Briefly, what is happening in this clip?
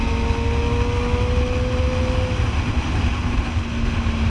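Sport motorcycle engine under way, its pitch climbing and dropping suddenly several times as it changes gear, over heavy wind rumble on the helmet camera's microphone.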